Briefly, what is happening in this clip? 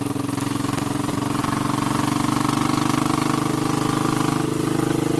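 Royal Enfield Classic 500's air-cooled single-cylinder engine running under way at low road speed, heard from the rider's seat.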